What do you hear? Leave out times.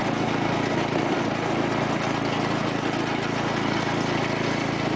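1990 Sears Craftsman lawn tractor's 12 hp Briggs & Stratton Industrial/Commercial single-cylinder engine running steadily through an MTD-style muffler as the tractor drives along, its pitch and loudness holding constant.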